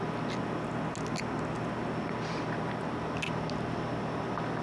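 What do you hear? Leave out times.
Kissing sounds made close to the microphone: short lip smacks and mouth clicks at irregular intervals, about a dozen or more, over a steady faint hiss.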